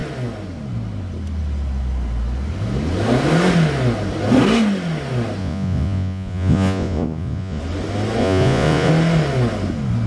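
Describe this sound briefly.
2010 Ferrari California's 4.3-litre V8 being revved repeatedly while parked. The engine rises and falls back toward idle over and over, mixing a few long, slow sweeps with quick sharp blips, freely revving.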